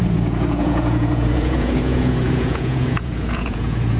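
An engine running steadily at a low, even pitch, with a couple of sharp clicks about three seconds in.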